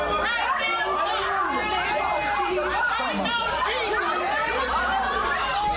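A church congregation praying and worshipping aloud all at once: many overlapping voices, loud and steady, in a reverberant hall.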